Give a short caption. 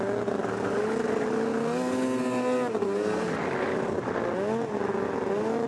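Snowmobile engine running at trail speed, its pitch rising and falling as the throttle is eased and opened again, several times over.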